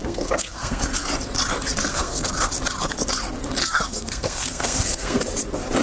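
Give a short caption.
Soft, snow-like freezer frost being bitten and chewed close to a clip-on microphone: a dense, continuous crunching made of many small crackles.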